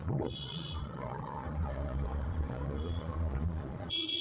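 A TVS Apache RR310's single-cylinder engine running, with riding noise, in slow traffic. A short, faint horn beep about half a second in, then a loud horn blast near the end.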